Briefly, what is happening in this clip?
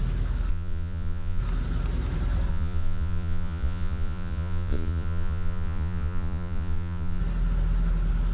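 Boat engine running steadily: an even, low rumble with no change in speed.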